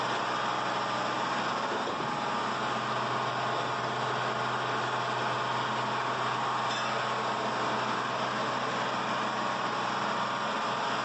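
An engine driving the site's pump machinery, running steadily at constant speed with an even, unbroken hum.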